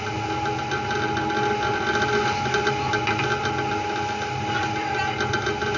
ferry boat railing vibrations, Istanbul
contact microphone placed on the railing of a ferry boat
22 February 2010, 14:43